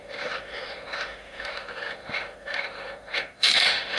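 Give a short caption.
Marbles rolling through a plastic marble run: a steady rolling whir as they circle the funnels and run along the tracks, broken several times by bursts of sharp clacks as they drop onto the plastic pieces.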